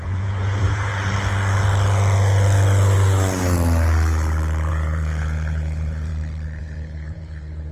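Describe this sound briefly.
Van's RV-8 propeller airplane making a low pass: the engine and propeller grow louder as it approaches.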